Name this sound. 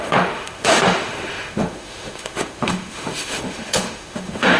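hand tools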